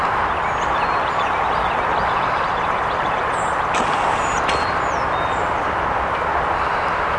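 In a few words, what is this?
birds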